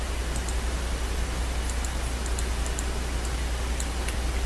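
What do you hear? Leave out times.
Computer mouse clicking now and then, single clicks and quick pairs, over a steady low electrical hum and faint hiss.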